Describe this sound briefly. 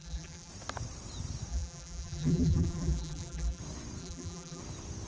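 Steady high chirring of insects in an open grassy field.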